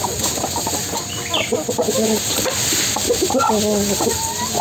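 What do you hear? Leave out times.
A flock of chickens clucking over and over as they peck at feed.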